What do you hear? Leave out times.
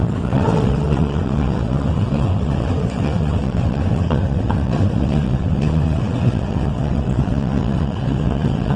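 Double-stack well cars of an intermodal freight train rolling past, a steady rumble of steel wheels on the rails with scattered clicks.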